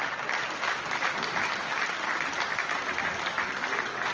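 Crowd applauding steadily, with dense clapping from many hands.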